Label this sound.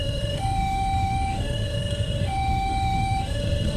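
level crossing alarm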